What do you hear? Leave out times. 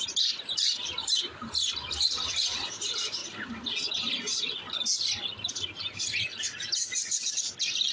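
A flock of budgerigars chirping continuously, many birds calling over one another in a dense, unbroken chatter.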